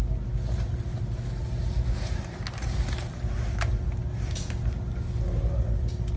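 Steady low background rumble with a faint steady hum, broken by a few light clicks and rustles as clothes on hangers are handled at a rack.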